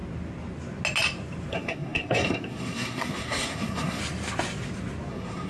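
A metal utensil clinking against a glass jam jar: a few light clinks about a second in, then one sharp clink a little past two seconds that rings briefly. Soft scraping follows as the jam is spread on a biscuit.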